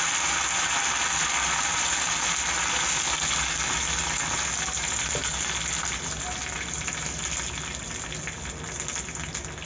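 Curry leaves and green chillies sizzling in hot oil in a small tadka pan, a loud hiss at first that dies down steadily, with scattered small crackles as it fades. The burner is switched off, so the oil is cooling.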